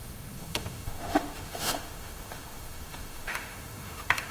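Small hand-tool sounds of a screwdriver working screws into wiring terminals and a wooden base: light clicks near the start and near the end, with short scraping rubs in between.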